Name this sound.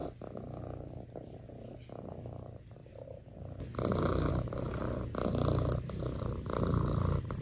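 cat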